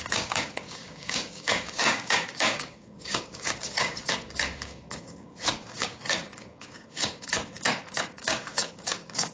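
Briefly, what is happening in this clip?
A deck of tarot cards being shuffled by hand.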